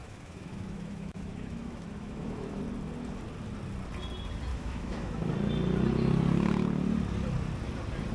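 Street traffic: motor vehicle engines running steadily. One vehicle passes close and grows louder about five and a half seconds in, then eases off.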